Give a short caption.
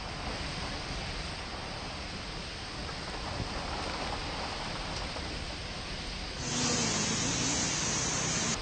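Heavy rain falling in a steady hiss during a storm.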